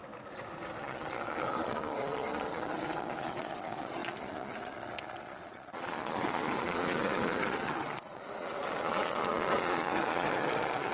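Home-built RC car driving, its electric motor and plywood gear train whirring, with many small ticks, swelling up from silence at the start.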